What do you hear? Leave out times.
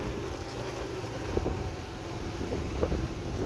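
Yamaha AG125 farm motorcycle's single-cylinder two-stroke engine running as the bike rides along, with wind buffeting the microphone.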